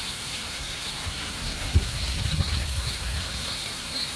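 Swamp insects calling: a thin, high chirping that comes and goes in short dashes over a steady hiss. About a second in, a low rumble swells for about two seconds, with a single knock near the two-second mark.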